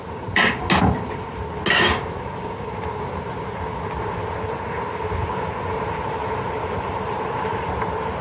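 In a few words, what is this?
cooking pot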